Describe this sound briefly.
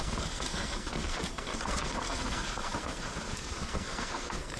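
Mountain bike rolling down a rough, loose trail: tyres grinding over rock and gravel, with a constant stream of small knocks and rattles from the bike, over a low rumble of wind on the microphone.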